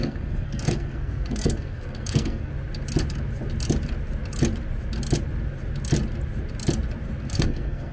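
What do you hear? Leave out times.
A wrench undoing a bolt on a power wheelchair's frame.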